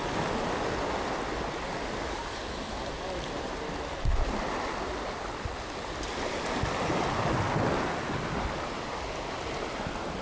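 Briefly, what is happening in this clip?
Small sea waves washing and lapping, with wind on the microphone.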